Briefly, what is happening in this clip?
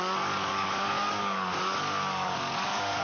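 Geo car engine run flat out while swallowing coins and gravel fed into its intake. It holds a steady high rev.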